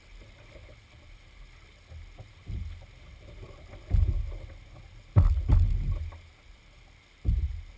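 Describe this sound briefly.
Canoe being paddled through floodwater, heard from a camera on its bow.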